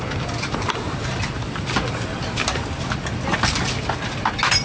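Steady low drone of an airliner cabin, with sharp plastic clicks and knocks from a seat-back tray table and its latch: one about a second in and several in quick succession near the end.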